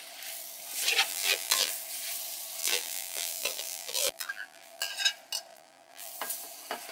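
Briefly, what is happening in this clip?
Noodles, beef and vegetables sizzling in hot oil in a wok while a metal perforated ladle stirs them, scraping and clicking against the pan.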